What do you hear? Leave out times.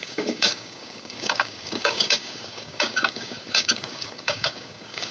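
Mountain bike's bottom bracket clicking while riding.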